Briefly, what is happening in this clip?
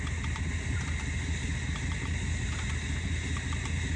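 Truck engine running steadily with a constant low rumble.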